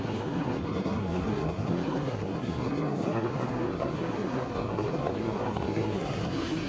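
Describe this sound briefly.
Quad bike (ATV) engine running with a steady drone that shifts pitch now and then as it rides, under constant wind rush on the microphone.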